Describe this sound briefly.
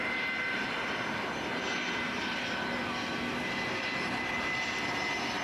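Boeing 737 jet engines on landing approach, flying low overhead.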